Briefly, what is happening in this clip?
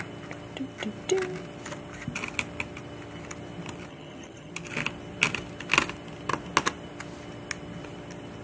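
X-Acto craft knife blade cutting through stretched canvas: irregular scratchy clicks and short rasps in uneven bursts, over a faint steady hum.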